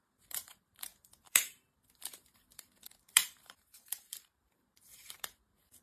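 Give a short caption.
Crinkling and rustling of clear plastic packaging bags being handled, with irregular crackles and several sharp taps.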